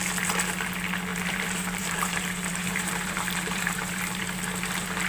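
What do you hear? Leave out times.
Chicken drumsticks sizzling and crackling as they fry in a nonstick pan with barbecue sauce, with now and then a light tap or scrape of metal tongs turning the pieces.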